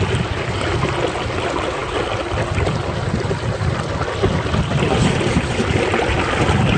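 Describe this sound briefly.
Water running steadily down a small gold-prospecting sluice box, flowing over the sluice mat and washing sand through it.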